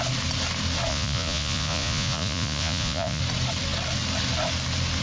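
Minced pork with mushrooms and onion sizzling in a nonstick wok, stirred and turned with a wooden spatula, with a steady low hum underneath.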